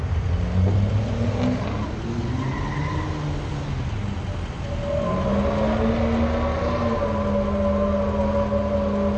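A truck doing a burnout: the engine revs up and down, then from about halfway the tires squeal in a steady, held tone with the engine kept high.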